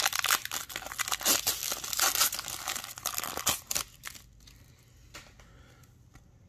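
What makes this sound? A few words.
card pack wrapper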